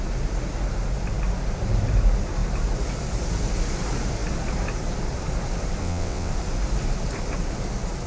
Recorded on a windy day in a broken shed near the sea, Härnöverken, Härnösand. Recorded with two omnidirectional microphones
Västernorrlands län, Norrland, Sverige, 18 September 2020, ~21:00